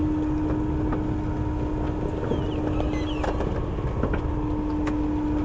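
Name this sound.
garbage truck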